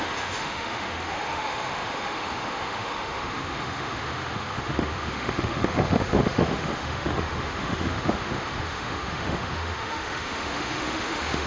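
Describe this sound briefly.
Traffic driving through a flooded street: engines running and tyres splashing through standing water.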